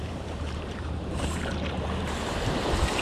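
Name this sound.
ocean waves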